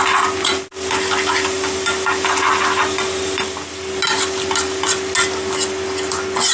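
Metal spatula scraping and clicking irregularly against a wok while sliced garlic fries in oil, over a faint sizzle and a steady low hum.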